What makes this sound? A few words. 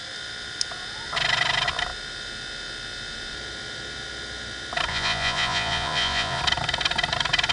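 hard drive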